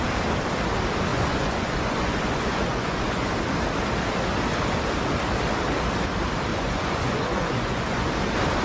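Water rushing over a low dam's weir and churning around boulders: a loud, steady rush.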